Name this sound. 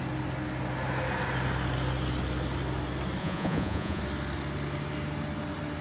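crane engine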